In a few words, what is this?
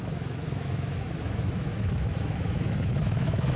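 engine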